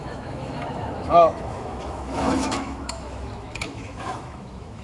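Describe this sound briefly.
Metal clicks and clanks of a portable water pump's fittings being handled on the back of a fire tanker truck, the pump not running.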